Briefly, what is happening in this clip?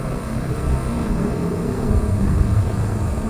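Steady low rumble of a distant engine with a faint wavering hum, under a thin, steady high whine.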